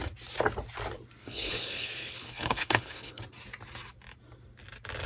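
Large glossy pages of a big hardback book being turned, the paper sliding and rustling, with a few light taps about three seconds in.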